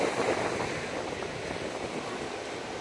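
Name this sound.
ocean waves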